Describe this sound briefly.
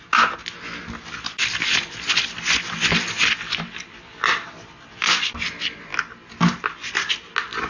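Scattered clicks and knocks from handling the parts of a disassembled angle grinder.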